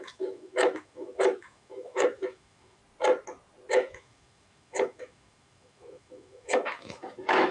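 Scissors snipping fabric, a series of short crisp clicks about one to two a second, pausing briefly before a final few snips and a louder knock near the end.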